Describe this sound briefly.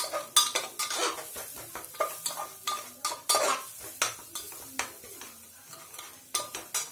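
Flat metal spatula stirring and scraping frying onions and spices in a metal pressure cooker pot, with rapid clinks and scrapes against the pot over a frying sizzle.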